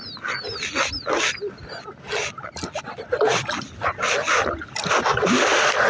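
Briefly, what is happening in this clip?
Irregular bursts of water splashing and rustling around an inflatable kayak.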